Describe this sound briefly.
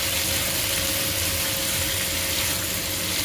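Beef meatballs, onion and tomato paste sizzling steadily in oil in a nonstick pan, stirred now and then with a silicone spatula.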